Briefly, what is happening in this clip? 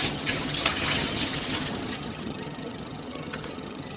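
Crinkling and rustling of a thin plastic disposable glove against a plastic cup as acrylic paint is layered into the cup, coming in bursts, with a couple of light knocks.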